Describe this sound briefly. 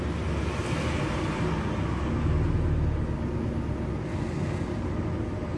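Inside a moving London bus: steady drivetrain hum and road noise.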